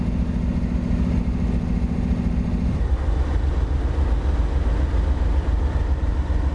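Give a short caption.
GE diesel-electric freight locomotives running at close range with a deep, steady engine rumble.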